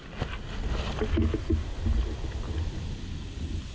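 Wind rumbling on the microphone of a rifle-mounted camera, with a few light knocks and rattles from the rifle being handled, mostly in the first two seconds.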